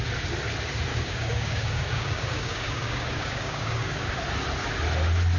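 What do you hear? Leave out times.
A steady, even hiss like rain or running water, with irregular low rumbles from the phone being carried and handled.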